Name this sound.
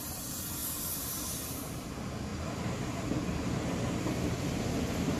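electric train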